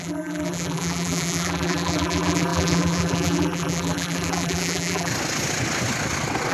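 Diesel locomotive-hauled passenger train running past on the rails with a heavy rumble, with a short horn note at the start. The sound cuts off abruptly near the end.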